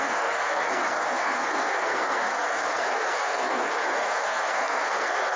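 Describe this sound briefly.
Steady rain falling on grass and leaves: an even, unbroken hiss, with a constant high-pitched hiss layered on top.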